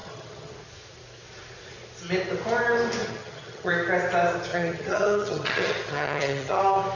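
Speech: a man talking, after a pause of about two seconds at the start.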